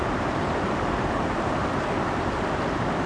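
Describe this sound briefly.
Shallow, fast stream water rushing steadily over a rocky riffle, a constant hiss-like wash.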